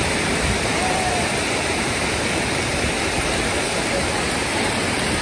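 Steady rushing of flowing water from the river and the stone spout beside the path.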